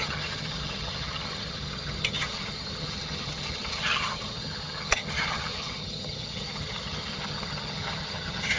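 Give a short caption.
Pasta with sauce sizzling in a hot pan while being stirred.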